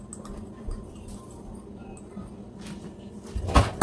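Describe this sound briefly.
A few light knocks of kitchenware being handled.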